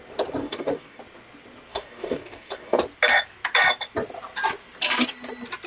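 Janome MC9450 computerized sewing machine tying off a locking stitch: a few quiet, irregular clicks and taps.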